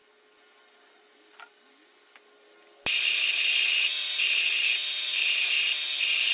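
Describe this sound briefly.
A few sharp clicks.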